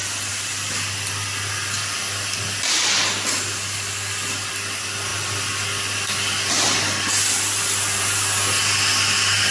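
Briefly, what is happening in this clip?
CNC capacitor-discharge stud welding machine running.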